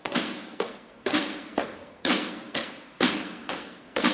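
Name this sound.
drum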